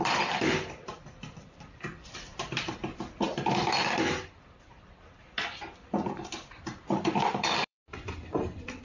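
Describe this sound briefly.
Small plastic toys, including miniature bowling pins and a toy bin, clattering and clacking on a tabletop as a monk parakeet knocks and pushes them about. Irregular bursts of sharp clicks that cut off abruptly a few times.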